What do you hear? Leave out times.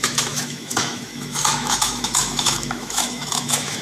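Metal zucchini corer scraping and gouging out the flesh inside a marrow, making irregular crisp clicks and scratches.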